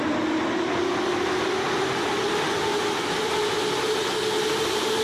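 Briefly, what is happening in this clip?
A train moving at the station.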